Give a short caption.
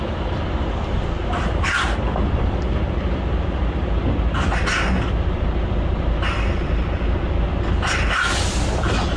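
Steady low rumble of a parked truck, broken by four short hisses of compressed air from the truck's air system.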